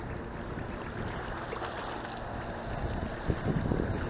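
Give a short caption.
Wind buffeting the microphone, with the faint high whine of an RC race boat's electric motor rising and falling in pitch as the boat runs across the water at part throttle.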